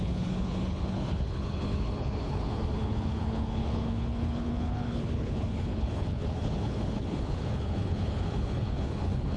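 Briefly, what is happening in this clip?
Honda CB650R's inline-four engine running at a steady cruise.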